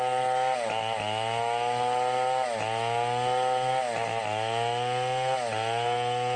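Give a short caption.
Two-stroke Stihl chainsaw cutting through a log at high revs.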